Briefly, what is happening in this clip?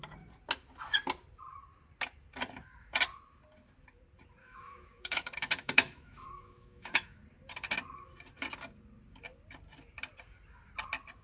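Metal clicks and clinks of an open-end spanner working the nut on a car battery's hold-down clamp, loosening it, with the loose clamp and bolt rattling.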